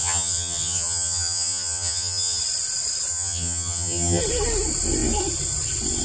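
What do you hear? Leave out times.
Insects trilling steadily in a high, even chorus, with a few faint rustles or knocks now and then.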